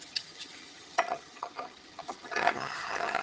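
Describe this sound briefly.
Scattered metallic clinks and knocks of hand tools and brass plumbing fittings being handled.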